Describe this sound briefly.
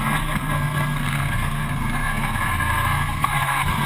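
Stock Car Brasil race car's V8 engine at speed, heard loud from inside the cockpit.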